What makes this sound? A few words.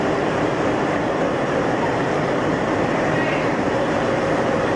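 diesel locomotive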